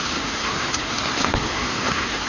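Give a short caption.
Light rain: a steady hiss, with scattered drops ticking close by at irregular intervals, a few of them loud.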